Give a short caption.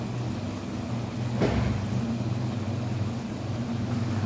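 Steady low fan hum running throughout.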